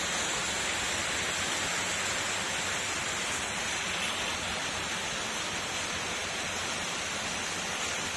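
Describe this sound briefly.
A steady, even hiss with no separate sounds in it.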